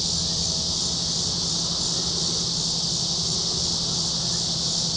Soccer Fields, Valley Park, Missouri, USA - Idling Train
Incessant sound of cicadas with crescendos and decrescendos starting at 1:11. Train idles off to the left (heard best at 1:59) and children play soccer off to right.
Missouri, United States of America, 27 August 2020, ~19:00